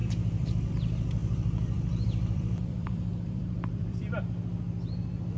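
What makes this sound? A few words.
engine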